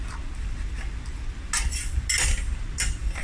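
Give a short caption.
Cat eating dry kibble from a stainless steel bowl on a wire stand: scattered small crunches and metallic clicks of kibble against the bowl.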